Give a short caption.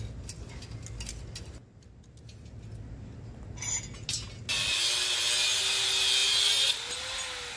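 Metal clicking and clinking as locking pliers and a clamp are worked on a steel ground rod.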